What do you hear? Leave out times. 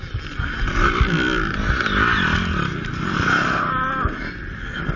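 Motocross dirt bike engines running hard, heard from on-board cameras.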